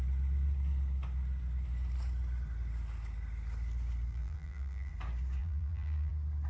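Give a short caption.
Engine of a loaded Chevrolet C70 single-axle log truck running steadily as the truck moves slowly.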